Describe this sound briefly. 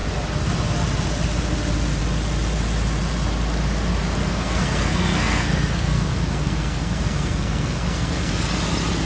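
Diesel engine of a pneumatic-tyred road roller running steadily while it compacts fresh asphalt.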